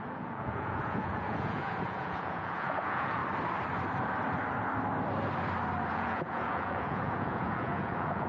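Steady road noise of highway traffic passing on the bridge, with a brief sharp click about six seconds in.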